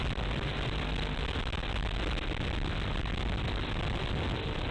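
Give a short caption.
Motors and propellers of a ducted micro FPV quadcopter buzzing, loud and steady, with a pitch that shifts up and down as the throttle changes.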